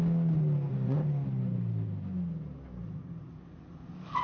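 Jackson Racing–supercharged Acura Integra GS-R engine running loud, its revs falling after about a second and then settling. Near the end a steady high squeal starts: the supercharger belt slipping.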